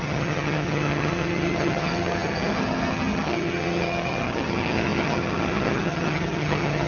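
Porsche 997 GT3 Cup race car's flat-six engine heard from inside the cockpit, accelerating hard with gear changes about two and three and a half seconds in. Near the end it comes off the throttle for braking, with a few sharp cracks.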